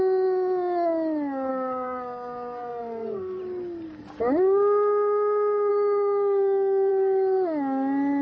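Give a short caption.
A wolf howling: a long howl that steps down in pitch and fades.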